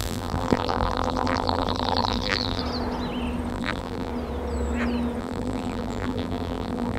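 A flying insect buzzing in one steady, low hum that stops near the end, with short high bird chirps and twitters over it.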